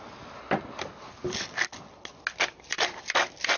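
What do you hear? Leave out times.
Pepper mill being twisted to grind pepper.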